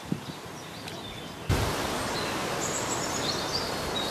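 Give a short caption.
Steady outdoor background noise with birds chirping now and then.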